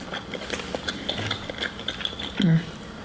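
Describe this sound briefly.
Close-miked eating sounds: soft clicks and crackles of chewing and of fingers pulling apart saucy seafood-boil food.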